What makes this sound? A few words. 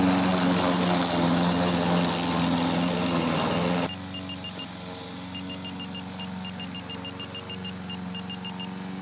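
lawn mower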